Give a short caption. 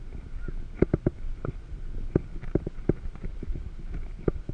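Mountain bike rolling along a paved road, heard as a steady low wind rumble on the microphone with constant irregular rattling and knocking from the bike over the road surface.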